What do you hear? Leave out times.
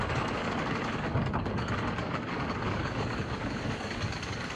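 Roller coaster train running along its track.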